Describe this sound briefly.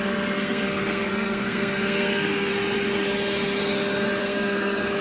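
Roborock S5 robot vacuum running.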